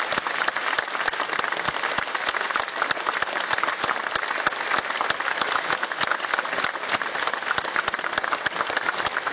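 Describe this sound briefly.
A large audience applauding steadily, a dense crackle of many hands clapping.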